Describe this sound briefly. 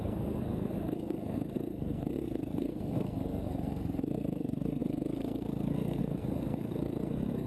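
KTM dirt bike engine running under constantly changing throttle on a trail ride, heard from a helmet camera.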